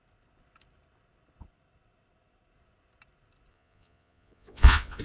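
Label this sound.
metal case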